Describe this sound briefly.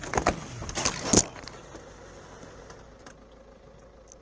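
Motorcycle crash.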